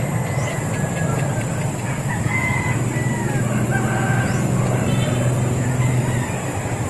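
A rooster crowing in the distance, a few thin calls in the middle of the clip, over a steady low hum.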